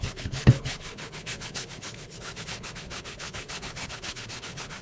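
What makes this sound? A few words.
scrubbing brush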